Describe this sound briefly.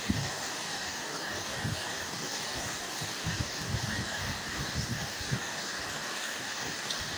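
Muddy flash-flood water rushing down a riverbed, a steady wash of noise, with irregular low buffeting of wind on the microphone now and then.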